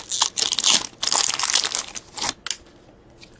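Plastic card packaging crinkling and rustling in the hands as trading cards are handled, in quick bursts that stop about two and a half seconds in.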